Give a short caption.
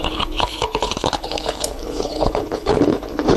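Chunks of ice being bitten and chewed in the mouth: a close, continuous run of sharp crunches and crackles.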